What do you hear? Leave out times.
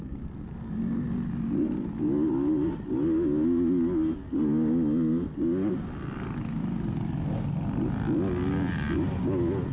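KTM XC-W dirt bike engine revving hard in repeated bursts.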